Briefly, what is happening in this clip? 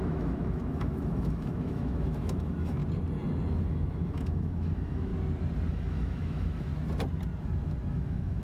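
Engine and road noise inside the cab of a Honda N-VAN six-speed manual, with its 660 cc three-cylinder engine running steadily as the van is driven.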